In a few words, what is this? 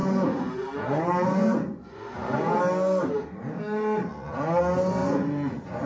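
cattle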